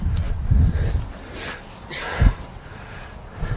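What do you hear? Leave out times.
A person breathing hard in short puffs while hauling a mattress, with a few light knocks and irregular low rumbling on the microphone.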